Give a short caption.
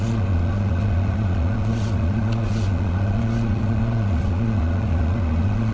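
Vehicle engine running steadily, an even, unchanging drone.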